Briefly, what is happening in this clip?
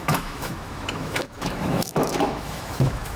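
Irregular clicks and knocks from handling inside a car's cabin, over a steady low hum.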